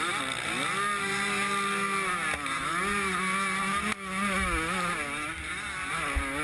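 125 cc two-stroke motocross engine under race throttle, heard from the rider's helmet camera: it revs up hard out of a turn, holds high revs, then cuts out for a moment about four seconds in before coming back with quick rises and falls in pitch. A couple of dull low thumps come in the second half.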